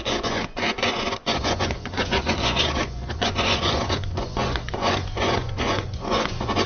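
A hand carving blade scraping a groove into thick leather in repeated short strokes, shaving off curls of leather.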